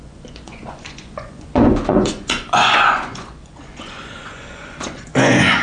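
A glass bottle set down with a thunk, then a man's loud breathy exhales, one right after the thunk and another near the end.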